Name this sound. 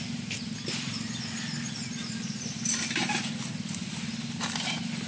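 rustling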